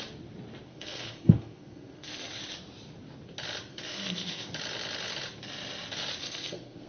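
Press photographers' camera shutters firing in rapid bursts, rattling runs of clicks that overlap and stop and start about every half second. A single loud low thump comes about a second in.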